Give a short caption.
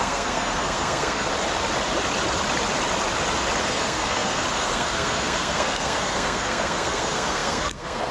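Fast river water rushing over rocks in rapids below a weir.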